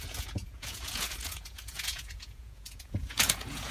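Plastic protective sheeting on a car seat crinkling and rustling in several irregular bursts, the loudest near the end.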